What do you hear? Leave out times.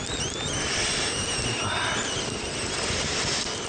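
A pot of fish and lemongrass soup over a wood fire, stirred and turned with chopsticks: a steady hiss with a few light clicks of the chopsticks against the pot.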